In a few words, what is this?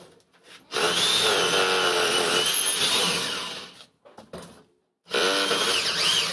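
power tool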